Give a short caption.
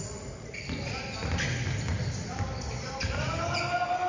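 Basketball bouncing on an indoor court during live play, with players' and spectators' shouts and calls echoing around a large gym.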